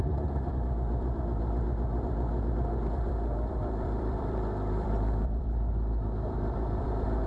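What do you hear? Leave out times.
Suzuki Hayabusa inline-four engine winding down as the motorcycle slows to a stop.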